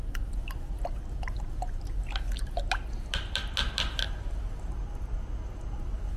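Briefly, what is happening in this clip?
A plastic spoon stirring a thin, watery solution of thickener in a plastic measuring jug, clicking and tapping against the jug's sides.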